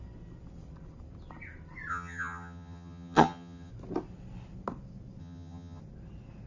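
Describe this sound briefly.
Small sharp clicks of a watchmaker's screwdriver and tweezers on a Seiko 6309 automatic movement.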